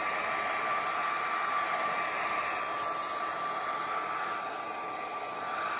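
Hand-held hair dryer blowing steadily with a constant high whine over its airflow. The rush swells and eases slightly as the nozzle is swept over a leather saddle to heat the leather and open its pores.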